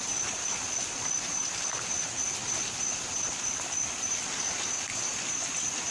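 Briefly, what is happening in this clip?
Steady, high-pitched chirring of night insects, with faint hiss and scattered small clicks.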